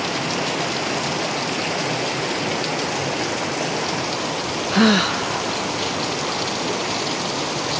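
Water dripping and trickling from a rock overhang into a pool, a steady rain-like patter, with a short vocal sound falling in pitch about four and a half seconds in.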